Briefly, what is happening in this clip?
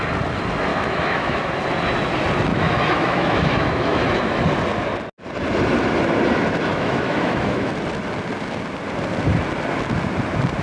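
Airbus A330 twin-jet airliner on final approach, its engines making a steady loud jet rush with a faint high whine.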